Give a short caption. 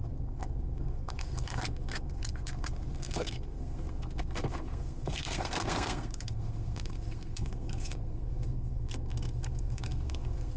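Paper bags and food wrappers rustling and crinkling in irregular bursts as takeout food is unpacked, with a few sharp clicks. A steady low hum runs underneath.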